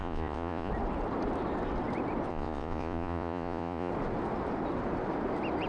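Greylag goslings peeping: a few faint high calls about one and a half to two and a half seconds in, then a quick run of four short rising peeps about five and a half seconds in, over steady background noise.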